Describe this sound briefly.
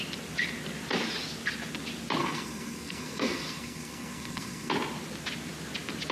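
Tennis ball struck by rackets in a baseline rally on a hard court.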